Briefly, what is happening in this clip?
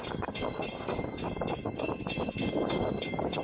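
Railroad crossing signal bell ringing with rapid, evenly spaced strikes as the crossing activates and the gate arms come down, with wind gusting on the microphone.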